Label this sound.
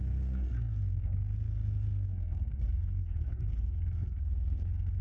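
ATV engine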